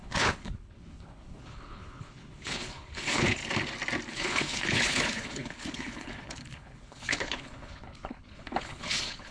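Crushed ice crunching and rattling in a boat's fish box as fish are pushed down into it, with a few sharp clatters and a longer stretch of crunching about two and a half to four and a half seconds in.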